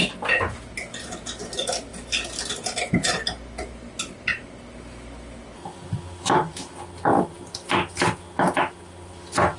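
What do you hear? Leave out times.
A wooden spoon stirring sauce in a glass measuring cup, knocking and scraping against the glass.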